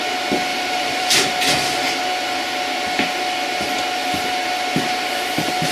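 Brief handling noises on a workbench: a short rustling scrape about a second in and a louder one near the end, with a few small clicks, over steady room hum and a faint steady whine.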